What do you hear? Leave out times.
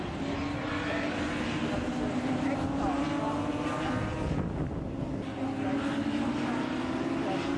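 Several BMW E36 3 Series race cars' engines revving hard, their notes overlapping and rising and falling as the cars accelerate, lift and change gear through a corner.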